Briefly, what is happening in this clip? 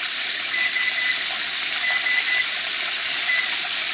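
Chicken fingers frying in hot oil in a braiser, a steady sizzle.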